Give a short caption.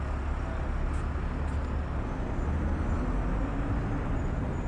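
City street ambience: the steady low rumble of road traffic.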